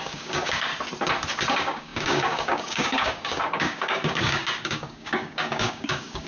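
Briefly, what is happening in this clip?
Rapid, irregular knocks and clatter of kitchen handling around a metal baking tray as it is oiled and handled.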